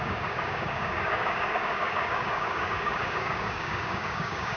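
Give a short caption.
Distant freight train hauled by a class E94 electric locomotive running by.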